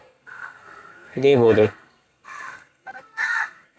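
Crows cawing: a few short, separate calls, the loudest about one and a half seconds in.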